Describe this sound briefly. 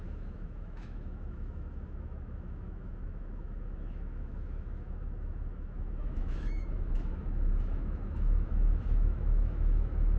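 Ferry's engines running with a steady low drone.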